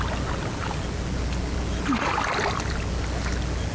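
Shallow sea water sloshing and splashing around a wader's legs and hands, with a brief cluster of splashes about two seconds in, over a steady low rumble.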